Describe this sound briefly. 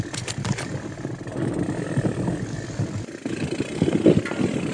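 Loaded bikepacking bicycle rolling and jolting down a rocky, brush-choked trail. It makes a continuous rattling, crunching noise with frequent sharp knocks, and branches scrape against the bike and the handlebar camera.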